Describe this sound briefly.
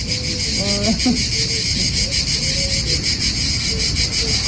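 Steady chorus of insects, a dense, high, rapidly pulsing buzz that never lets up.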